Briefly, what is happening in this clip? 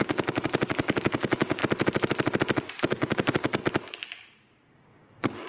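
Bob Long Onslaught paintball marker with a Reflex engine firing in uncapped semi-auto.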